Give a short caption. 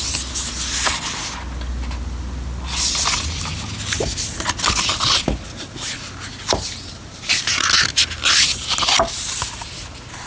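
Handling noise from a glossy booklet and its packaging: pages and card rustling and sliding under the hand, with several sharp taps and clicks scattered through.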